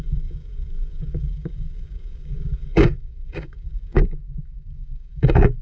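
Muffled low rumble of water heard through an underwater camera, with four sharp knocks in the second half, the last one a little longer.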